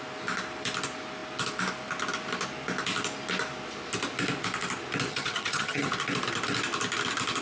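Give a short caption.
Typing on a Royal Kludge RK61 mechanical keyboard.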